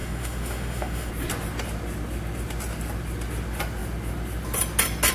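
Dry powder mix pouring quietly from a tilted stainless steel bowl into a metal pot, over a steady low hum. About four and a half seconds in come quick metallic taps on the bowl, two or three a second with a short ring, knocking the last powder out.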